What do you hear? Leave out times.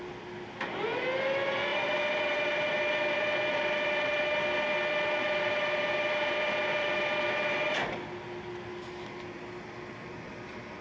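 1968 Clausing Colchester 8050 geared-head lathe spindle starting up.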